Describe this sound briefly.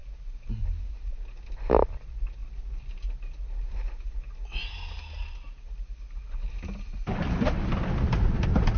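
Low rumble of gale wind buffeting the microphone aboard a small sailboat riding to a sea anchor, with a few sharp knocks from the boat.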